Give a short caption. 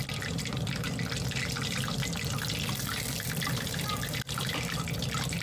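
Chicken wings deep-frying in a pot of hot oil.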